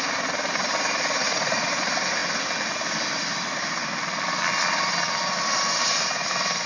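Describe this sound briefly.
Mosquito ultralight helicopter's engine and rotor running steadily as it hovers low, heard from the ground.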